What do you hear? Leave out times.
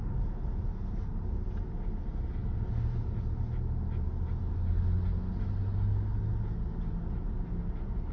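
Car cabin noise while driving: a steady low engine and road rumble.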